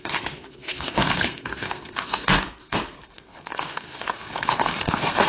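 Cardboard box packaging being torn open and peeled back by hand: irregular crackling and ripping, with a couple of louder snaps around the middle.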